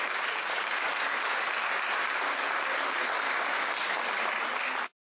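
Audience applauding: steady clapping that cuts off suddenly about five seconds in.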